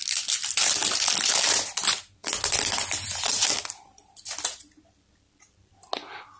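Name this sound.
card pack wrapper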